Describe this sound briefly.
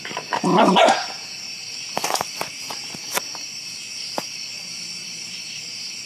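Small curly-coated dog barking.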